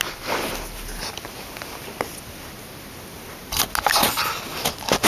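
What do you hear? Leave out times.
Samoyed puppy snuffling and mouthing a plush toy close to the microphone.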